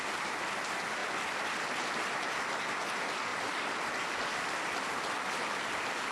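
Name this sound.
applause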